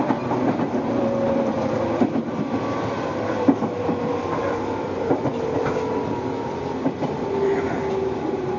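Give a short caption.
413 series electric train running, heard from on board, with wheels clicking over rail joints.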